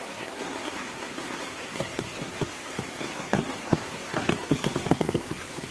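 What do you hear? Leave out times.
Heavy rain falling steadily.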